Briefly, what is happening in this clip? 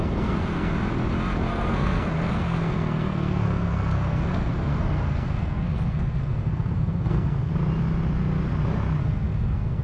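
Suzuki Raider 150 Fi's single-cylinder engine running under way at steady revs, over a steady rush of wind and road noise. The engine's pitch dips briefly a few times.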